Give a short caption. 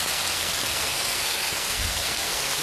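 Heavy rain pouring steadily, with occasional sharp ticks of drops landing close by.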